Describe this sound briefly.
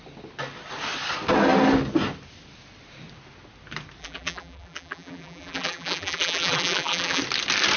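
Clear plastic bag crinkling and rustling as a handheld stick vacuum's main body is pulled out of it, in long stretches of dense crackling.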